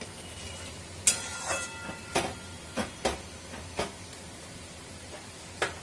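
A metal ladle stirring thick chana dal in a metal pan, knocking against the pan several times with short metallic rings, over a steady low hiss.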